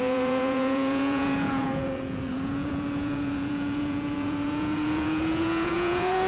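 2013 BMW S1000RR inline-four engine running hard under load on track, its pitch holding nearly steady and then climbing gradually toward the end as it pulls up through the revs.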